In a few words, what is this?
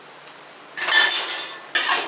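spatula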